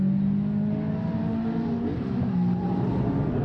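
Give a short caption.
Racing car engines running hard on a circuit, cars passing one after another.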